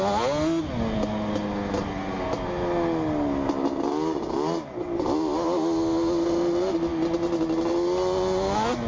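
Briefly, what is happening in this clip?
Yamaha Banshee quad's 350cc twin-cylinder two-stroke engine, on Toomey T5 replica drag pipes and twin Keihin 28 mm carburettors, revving hard under riding load, its pitch climbing and dropping back again and again through the gears with steadier stretches between.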